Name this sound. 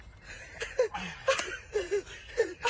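laughter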